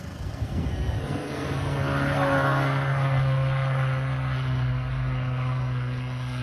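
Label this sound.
car engine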